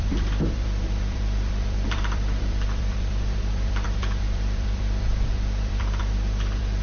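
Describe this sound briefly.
Scattered soft clicks and short scratchy strokes, a few at a time and spaced irregularly, over a steady low hum: desk-top sounds of marker or pen work on paper.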